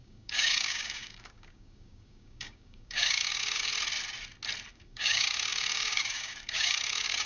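Toy RC truck's electric drive motor and plastic gearbox whirring as its wheels spin freely in the air, switched on in four short bursts of about a second each, with brief clicks in the gaps.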